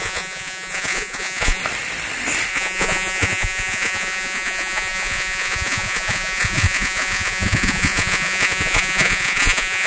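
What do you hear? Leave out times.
Beef sizzling loudly on a hot cast-iron sizzling plate, a dense steady hiss.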